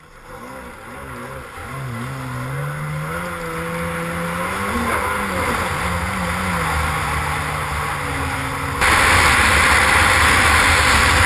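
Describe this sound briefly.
Yamaha SuperJet stand-up jet ski engine running, its pitch rising and falling as the ski gets under way.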